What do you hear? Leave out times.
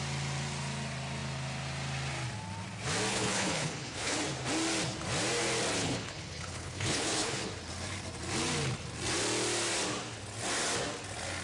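Monster truck engine revving very loudly in repeated throttle bursts, its pitch climbing and falling as it is blipped.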